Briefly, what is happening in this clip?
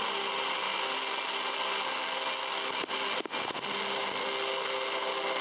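Fireworks display going off without pause as a dense, steady noise of many bursts.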